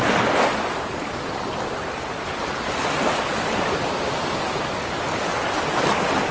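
Sea waves washing onto the shore, a steady hiss that swells about every three seconds, fading out near the end.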